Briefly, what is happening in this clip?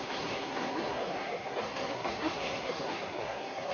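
A JR Freight container train, hauled by an EF64 electric locomotive, passing close by.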